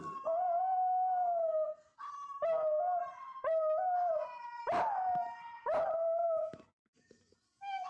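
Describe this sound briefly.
Jack Russell terrier howling along to a parrot clip played on a phone.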